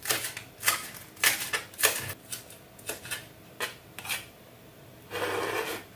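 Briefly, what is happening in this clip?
Kitchen knife chopping spring onions on a plastic cutting board.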